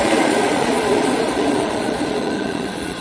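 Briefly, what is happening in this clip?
Belt sander running while a steel CO2-tank bell is pressed against the belt, grinding the paint off.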